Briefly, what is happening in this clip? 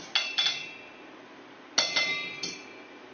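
Wire whisk beating egg yolks and sugar in a stainless steel bowl: quick, steady scraping strokes of the wires against the metal.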